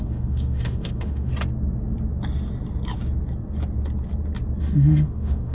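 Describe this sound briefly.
Close-up chewing of a fried mac and cheese bite dipped in ketchup, with many short wet mouth clicks, over a steady low hum.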